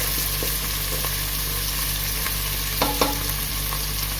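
Chopped onions and green chillies sizzling in hot mustard oil in a pressure cooker, being sautéed until soft, while a wooden spatula stirs and scrapes against the pot with small clicks. A couple of louder knocks come about three seconds in.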